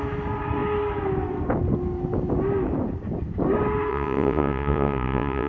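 Southern Pacific 4449 steam locomotive's chime whistle sounding a long chord of several tones at once; it sags, breaks off for about a second around the middle, then sounds again, held steady.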